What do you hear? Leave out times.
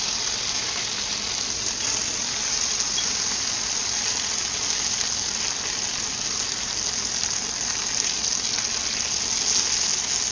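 Breaded fish fillets frying in hot oil in a frying pan.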